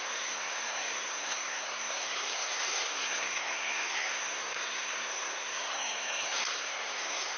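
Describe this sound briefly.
Tropical forest ambience: a steady high-pitched insect drone, with a few brief rustles.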